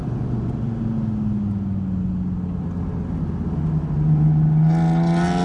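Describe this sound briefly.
Dodge Viper's V10 engine under hard track driving: it pulls up through the revs, drops back with each gear change or lift for a corner, and climbs again.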